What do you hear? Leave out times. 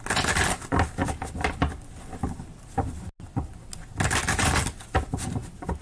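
A tarot deck being shuffled by hand.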